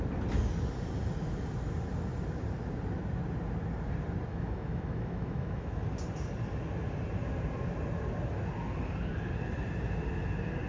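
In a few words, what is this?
subway train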